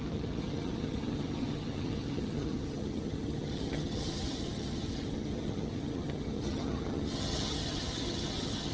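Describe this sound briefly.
Sides airport crash tender's engine and fire pump running with a steady drone while it throws water from its roof turret and hose lines.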